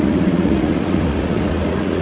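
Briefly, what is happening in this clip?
Volvo excavator's diesel engine running steadily, heard from inside the cab as the machine swings its boom and dumps a bucket of dirt into a dump truck.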